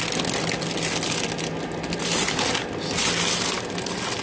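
Clear plastic wrapping crinkling and crackling in irregular bursts as a plastic-wrapped mask is handled.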